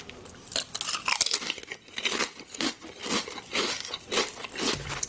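Wavy-cut potato chip bitten and chewed close to the microphone: a quick run of sharp, crackly crunches.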